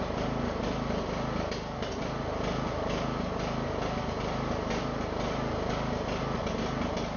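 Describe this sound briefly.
Craftsman LT1000 riding mower engine running steadily.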